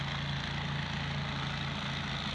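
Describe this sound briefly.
Champion G160HK single-cylinder four-stroke engine (163 cc) on a walk-behind power sweeper, running steadily.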